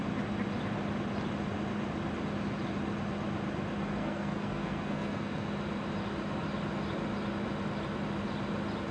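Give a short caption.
Steady low hum of idling heavy-vehicle engines over general street noise.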